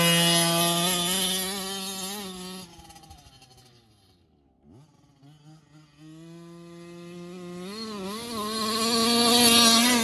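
Losi 5T gas RC truck's small two-stroke engine running at high revs as the truck drives off, fading to near silence about three and a half seconds in. It comes back faintly and grows loud again, the revs rising and falling, as the truck returns close near the end.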